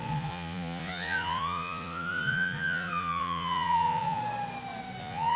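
Fire engine siren wailing, its pitch rising quickly and then falling slowly, about one cycle every four seconds, over a low steady rumble.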